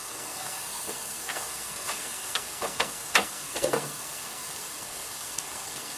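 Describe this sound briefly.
Chopped meat and sausage sizzling steadily in a frying pan over a gas flame, with a spatula scraping and knocking against the pan.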